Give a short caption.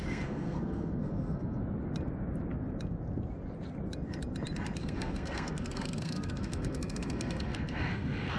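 Steady low rumble of wind on the microphone.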